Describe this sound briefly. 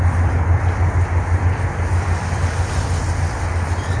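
Steady low rumble with an even hiss of noise over it, with no distinct clicks or calls.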